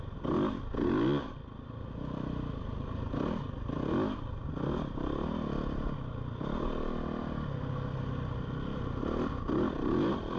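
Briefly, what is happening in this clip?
Yamaha dirt bike engine running under the rider, revving up and down continuously as the throttle is worked.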